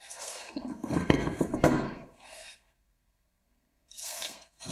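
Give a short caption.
Mercedes-Benz W204 C-Class halogen headlight projector, a metal reflector-and-bracket assembly, being turned over and set down on a wooden workbench.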